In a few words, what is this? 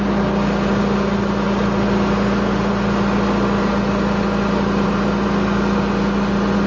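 backhoe engine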